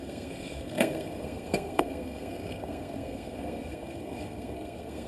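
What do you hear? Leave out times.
Mountain bike rolling along a paved road: steady tyre and wind noise.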